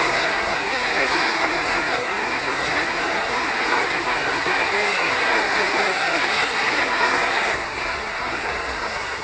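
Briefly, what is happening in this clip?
R68A subway car running at speed, heard from inside the car.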